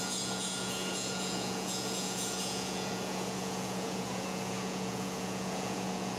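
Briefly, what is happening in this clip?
TIG welding arc burning steadily on an electric motor's armature: a continuous buzzing hiss over a constant hum.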